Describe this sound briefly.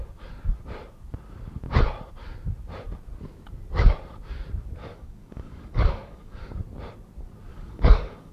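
A man breathing hard through one-arm kettlebell push presses.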